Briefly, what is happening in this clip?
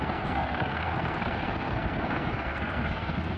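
Two Sikorsky UH-60 Black Hawk helicopters flying overhead in formation: the steady, loud beat of their main rotors over the whine of their twin turboshaft engines.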